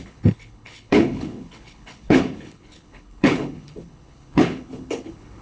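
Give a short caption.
Claw hammer striking an old painted wooden cabinet and shelving unit to knock it apart.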